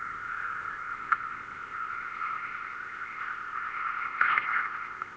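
A steady thin hiss, like static, with a single sharp click about a second in and a short crackle a little after four seconds in.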